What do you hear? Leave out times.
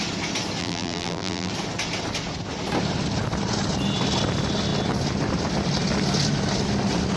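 Passenger train running on the track, its rumble and wheel clatter heard through an open carriage window.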